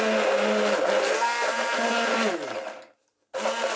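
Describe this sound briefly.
Hand-held stick blender chopping dried lemongrass in a tall plastic beaker. After two short knocks.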